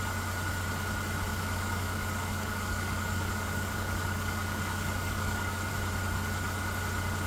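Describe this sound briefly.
Mercedes-Benz M272 V6 petrol engine idling steadily, heard from underneath the car by the accessory belt drive, with a thin steady whine over the engine note.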